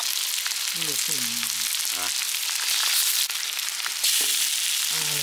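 Chicken curry sizzling in a hot pan: a steady frying hiss that grows louder about halfway through, with a few faint ticks.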